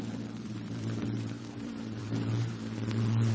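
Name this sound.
aircraft engine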